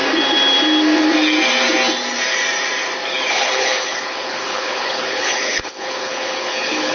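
Wood lathe cutting a spinning wooden disc with a tool-post cutter: a loud, steady hiss of shaving wood, with a short click about five and a half seconds in.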